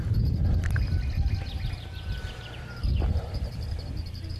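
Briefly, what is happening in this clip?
Insects chirping in a steady, pulsing high buzz.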